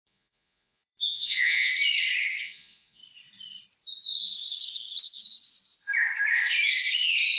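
Birds chirping and singing in several bursts, starting about a second in, with a short click near the end.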